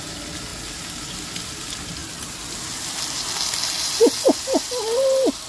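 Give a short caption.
Steak, sliced mushrooms and onions sizzling in a frying pan on a portable gas stove while the pan is worked by its handle.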